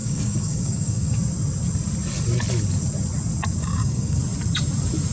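Steady high-pitched drone of a chorus of insects, such as crickets or cicadas, with a few short clicks or rustles about two and a half, three and a half and five seconds in.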